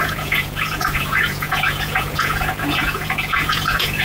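Slime being squeezed and stretched by hand, giving a run of faint, irregular wet clicks and pops.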